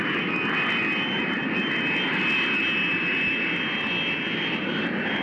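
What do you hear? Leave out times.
SEPECAT Jaguar jet engines (twin Rolls-Royce Turbomeca Adour turbofans) running at high power, a steady high two-tone whine over a continuous rush of jet noise.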